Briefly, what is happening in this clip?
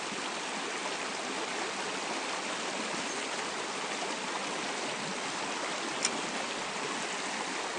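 Shallow creek water rushing and babbling over rocks in a riffle, steady throughout.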